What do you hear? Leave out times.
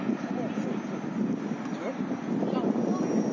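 Outdoor city street ambience: a steady noise of road traffic and wind on the microphone, with indistinct voices.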